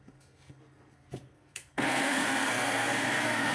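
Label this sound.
mixer grinder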